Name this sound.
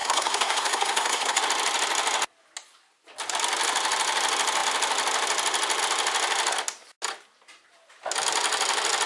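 sewing machine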